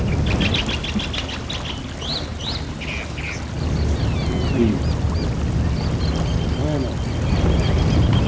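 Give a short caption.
Wild birds calling, ducks among them: trills, chirps and whistles, with a few lower falling calls, over a low steady rumble.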